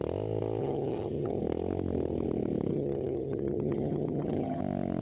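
Dirt bike engine revving up and down over and over as it climbs a rutted trail, with frequent knocks and rattles mixed in.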